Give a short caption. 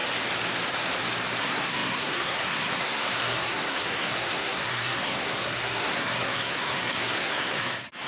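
Water from a tiered stone fountain's swan spouts splashing steadily into its basin, a continuous even rush broken by four brief dropouts.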